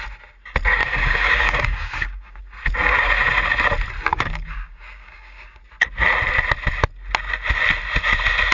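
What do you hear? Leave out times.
Snow shovel blade scraping and pushing snow over a hard surface, heard close up through the shovel itself.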